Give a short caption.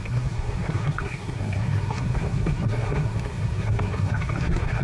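Kayak being paddled: small irregular splashes and drips of the paddle blades and water lapping at the hull, over a steady low rumble.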